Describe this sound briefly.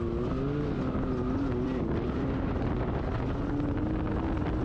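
Can-Am Maverick X3 side-by-side's turbocharged three-cylinder engine running hard, its pitch rising and falling as the throttle comes on and off through whoops and turns, with wind buffeting the microphone.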